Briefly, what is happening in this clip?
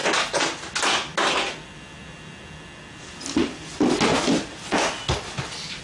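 Two clusters of short knocks and thuds.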